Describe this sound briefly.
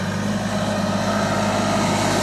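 TYM compact tractor's diesel engine running steadily, growing louder as the tractor drives up close.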